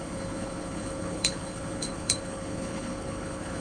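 Three light clinks of a watercolour brush against the paint palette and pans as it picks up paint, one about one and a half seconds in, then two close together a little later, over a faint steady hum.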